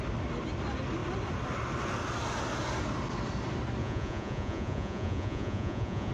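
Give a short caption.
Steady road and engine drone inside a car's cabin at motorway speed, with tyre rumble and a faint steady engine tone.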